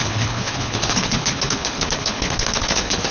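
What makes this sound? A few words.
bat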